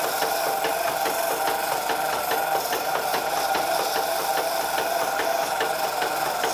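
220-grit sandpaper rubbing against a wooden mallet head spinning on a foot-powered treadle lathe, a steady rasping sound with faint, evenly spaced ticks. Under it runs the steady hum of a shop dust collector, whose blast gate is closed so it is not drawing air.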